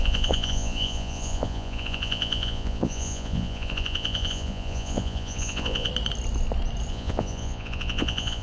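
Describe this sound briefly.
Winter chorus of Florida chorus frogs and spring peepers calling incessantly.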